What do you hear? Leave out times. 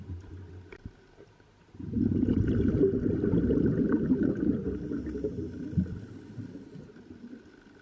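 A scuba diver breathing through a regulator, recorded underwater.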